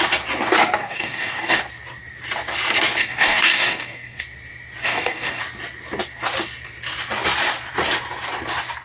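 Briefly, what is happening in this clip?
Hands handling small taped LED lamps and thin wires inside a wooden model roof: irregular rustling, light tapping and small clicks of wood, paper and tape, in clusters.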